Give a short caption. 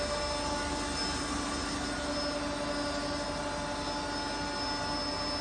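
Walnut shell powder grinding mill (a disc crusher with its blower and cyclone) running steadily under load: a constant mechanical hum and whine over a rush of air as the powder is blown out of the discharger.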